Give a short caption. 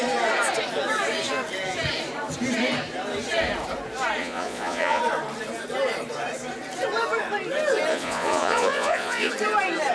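Many people talking over one another at once: a steady hubbub of overlapping voices in which no single speaker stands out.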